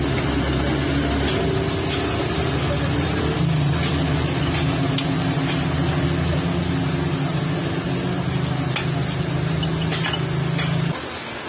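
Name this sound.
motor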